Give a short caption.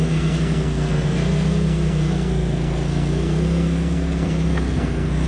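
Side-by-side UTV engine running at low revs that rise and fall gently as it crawls a rough dirt trail, heard from inside the cab.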